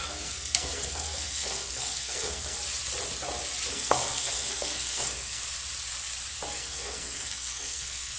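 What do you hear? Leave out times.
Chopped onions, green chillies and curry leaves sizzling as they sauté in oil in a stainless steel kadai.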